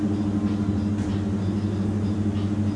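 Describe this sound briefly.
Steady low mechanical hum, unchanging throughout, with a few faint clicks.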